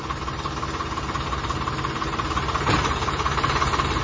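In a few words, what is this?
post driver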